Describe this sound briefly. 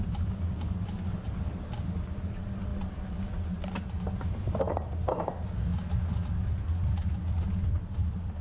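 Low rumble of wind on the microphone and tyre noise from a moving bicycle, with many small ticks and clicks.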